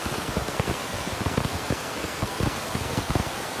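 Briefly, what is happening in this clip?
Steady rushing hiss with an uneven low rumble underneath, unchanging throughout.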